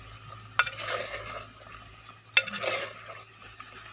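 Steel spoon stirring and scraping chicken and flat-bean curry in a clay pot, with two sharp knocks of the spoon on the pot, about a second in and again past halfway, each followed by a short scrape.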